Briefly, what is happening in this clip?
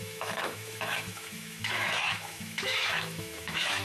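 Diced onion and green chillies sizzling in hot olive oil in a nonstick frying pan as they are scraped in from a cutting board and stirred with a spatula.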